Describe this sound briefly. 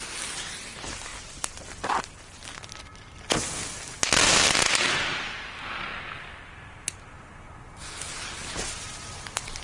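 A ground firework (the 'Explode Big Balls') going off: scattered sharp cracks.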